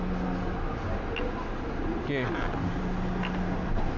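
A clear plastic display case being drawn out of a cardboard box, with two light clicks of handling. Underneath runs a steady low mechanical hum.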